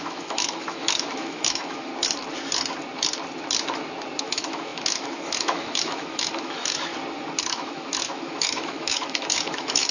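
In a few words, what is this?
ratchet wrench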